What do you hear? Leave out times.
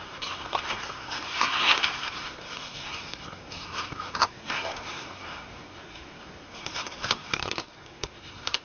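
Paper and card being folded and handled on a tabletop.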